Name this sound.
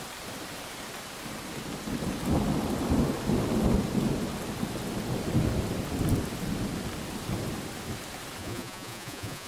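thunderstorm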